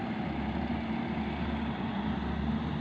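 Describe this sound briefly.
MS708 tracked rice combine harvester running steadily as it cuts and threshes standing paddy, its diesel engine and threshing drum a continuous even drone.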